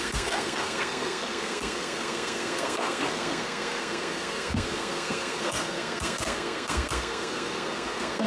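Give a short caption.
Kitchen tap water running steadily into the sink as bean sprouts are rinsed in a plastic colander, with scattered clinks and knocks of dishes and utensils.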